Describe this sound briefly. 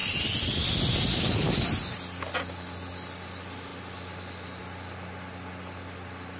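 Heliquad 2.4 Bladerunner micro quadcopter taking off close by.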